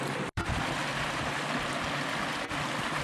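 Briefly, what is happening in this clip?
Shallow, stony beck running close by.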